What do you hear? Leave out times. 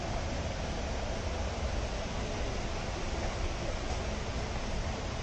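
Steady rushing background noise with a low hum underneath and no distinct events.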